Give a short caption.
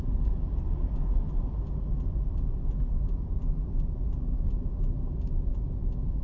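Steady low rumble of a moving car's engine and tyres heard from inside the cabin.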